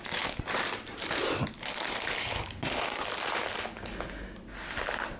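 Packaging crinkling and rustling in irregular handfuls as it is handled and opened.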